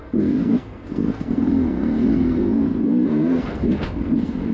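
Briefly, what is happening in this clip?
Dirt bike engine running at low revs with frequent small throttle changes as the bike picks its way over rocks, with knocks and scrapes of the tyres on stone.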